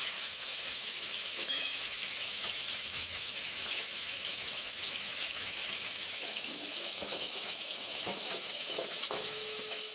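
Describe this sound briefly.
Katla fish steaks shallow-frying in hot oil in a kadai.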